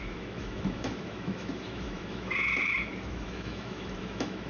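A frog calling: short trilled calls about half a second long, repeating every two and a half seconds, one at the start and one about halfway through.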